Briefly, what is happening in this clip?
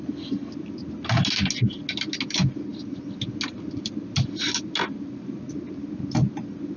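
Small sharp clicks and taps of plastic and metal parts as the pickup mechanism of a Pioneer PD-Z81M CD player is handled and worked on with a small tool.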